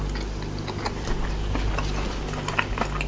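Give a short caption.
A mouthful of peas and vegetables being chewed: faint, irregular soft clicks of biting and chewing over a low steady hum.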